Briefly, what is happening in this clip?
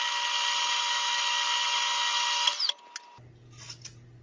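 Milling machine spindle running with a steady high whine while a twist drill bores through an aluminium block.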